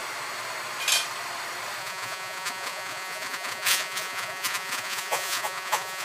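Metal cooking utensils clinking against a pan or tray: one ringing clink, another a few seconds later, then a quick run of small taps near the end, over a steady low hiss.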